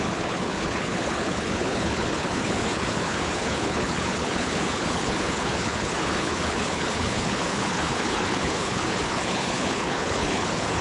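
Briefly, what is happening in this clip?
Mountain stream rushing over small cascades between boulders: a steady, loud rush of white water.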